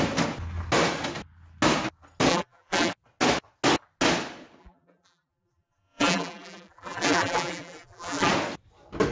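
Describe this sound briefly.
A run of loud, irregular bangs and crashes, some sharp and short, some longer and rattling.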